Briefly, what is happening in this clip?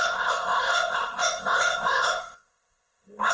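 RNT Dirty Bird short-reed goose call blown in fast runs of honks and clucks, imitating geese in the field.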